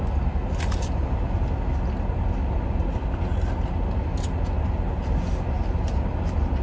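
Steady low rumble inside a parked car's cabin, with a few faint clicks of chewing.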